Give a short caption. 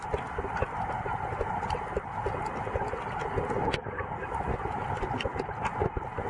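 Underwater sound picked up by a camera held below the surface while snorkeling: a steady hiss thick with fast clicks and crackles.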